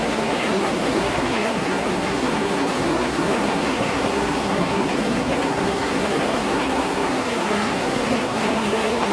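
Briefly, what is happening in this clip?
Mine train running on rails through a rock tunnel, a steady rumble and rattle of wheels and cars that does not let up.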